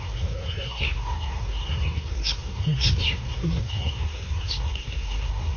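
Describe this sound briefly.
Birds chirping and calling in the bush, many short high notes overlapping.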